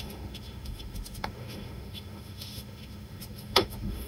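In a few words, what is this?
paper handling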